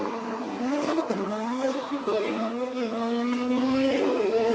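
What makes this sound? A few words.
race car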